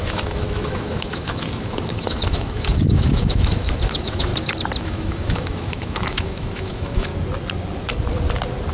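A bird chirping in a quick, even run of high notes for a few seconds, with a cluster of low knocks and thumps about two and a half seconds in.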